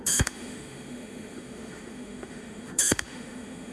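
Cold welding machine's pulsed TIG-style torch firing two brief spot-weld pulses about three seconds apart, each a short, sharp crackle, tacking a screw head in place.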